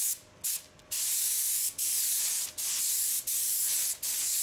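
Anest Iwata Supernova WS-400 HVLP air spray gun with a 1.4 nozzle hissing as it lays down a full coat of two-component clearcoat. The spraying comes in steady passes of about a second each, broken by brief gaps where the trigger is let off between strokes, after two short bursts at the start.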